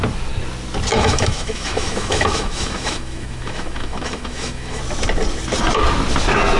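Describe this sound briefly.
Handling noises from hands working inside a boat's rigging compartment: a few sharp knocks and clicks over rustling and rubbing as a plastic funnel is set into the hydraulic pump's fill port.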